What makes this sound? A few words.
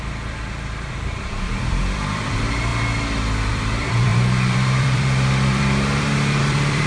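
car engine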